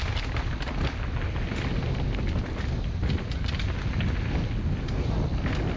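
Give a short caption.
Wind buffeting the microphone of a helmet-mounted GoPro Hero 8 as a Specialized Enduro Expert mountain bike descends a rocky dirt trail at speed. Low rumbling tyre noise on the dirt, with frequent sharp clicks and knocks from the bike rattling over rocks and roots.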